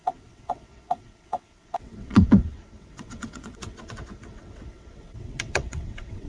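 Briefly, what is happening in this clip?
Clicks and ticks from a Cadillac CT5's cabin controls.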